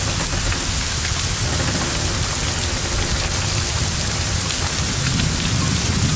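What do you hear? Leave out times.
Heavy rain falling steadily.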